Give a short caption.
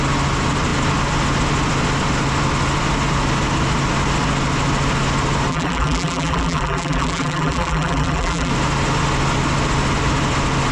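Helicopter in flight: steady, loud drone of the turbine engine and rotors, with a constant low hum under a dense even roar.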